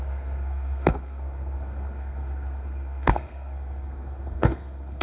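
Axe chopping into a piece of cedar firewood to split it: four sharp strikes a second or two apart, the last one lighter.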